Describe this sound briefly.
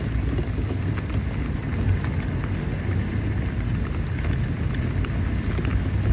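Rain falling on a tent's fabric: an even hiss dotted with many sharp single drop hits, over a low rumble.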